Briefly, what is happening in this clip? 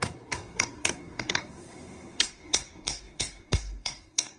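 Hammer blows on steel at the anvil while a knife is being forged.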